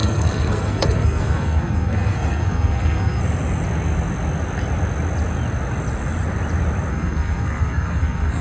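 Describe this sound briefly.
Outdoor pondside ambience: a steady high-pitched insect drone over a steady low rumble.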